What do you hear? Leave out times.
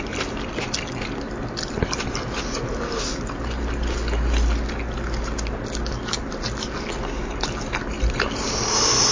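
Two people chewing and slurping spicy instant noodles, with small wet mouth clicks throughout.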